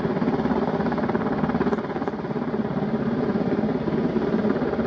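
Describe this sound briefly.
Sikorsky UH-60 Black Hawk helicopter hovering steadily overhead under load, carrying a chairlift tower head on a long line. The rotor and turbine sound is loud and unbroken.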